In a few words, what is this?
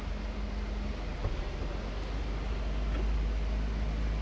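car engine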